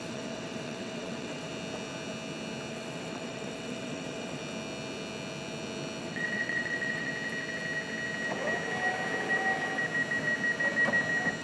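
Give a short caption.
Passenger train standing at a platform, its onboard equipment humming steadily.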